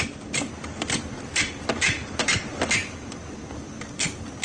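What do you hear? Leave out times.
Hands squishing and poking slime, with sticky crackling and clicking.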